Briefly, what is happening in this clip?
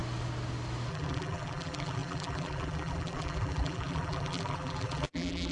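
A Case IH Axial-Flow combine harvester running steadily while harvesting, with a continuous low engine hum.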